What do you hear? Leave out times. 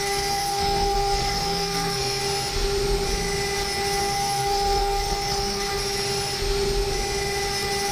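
CNC mill spindle turning a 6 mm single-flute end mill at 24,000 rpm, roughing a curved surface in an aluminium block: a steady high whine over the rushing noise of the cut.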